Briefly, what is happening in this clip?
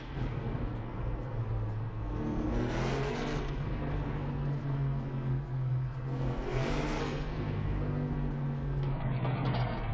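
Audi RS6 engine heard from inside the cabin in a tunnel, accelerating hard: three rising pulls through the gears, each broken by a brief dip at the shift.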